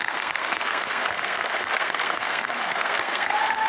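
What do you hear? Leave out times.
A large crowd applauding steadily, many hands clapping at once.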